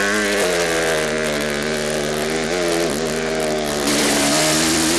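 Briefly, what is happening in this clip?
Enduro dirt-bike engines running hard, revving up and down as several motorcycles ride past.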